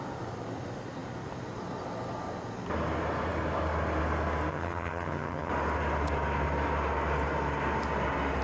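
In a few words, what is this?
engine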